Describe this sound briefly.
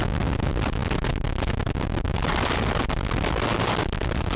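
Bell UH-1 Huey helicopter coming in low, hovering and setting down on a pad. Its two-bladed main rotor beats with a fast, heavy thumping over a steady drone.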